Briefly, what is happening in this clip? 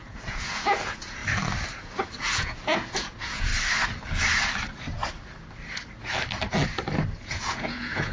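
A hand kneading wet, sticky yeast dough in a plastic bowl.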